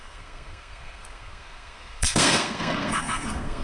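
A Tannerite exploding target detonating when shot: a sharp crack and then, almost at once, a very loud blast about two seconds in, with a long rumbling tail.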